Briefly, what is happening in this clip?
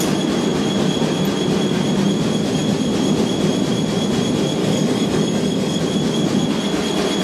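Hand hammer forging hot steel on an anvil.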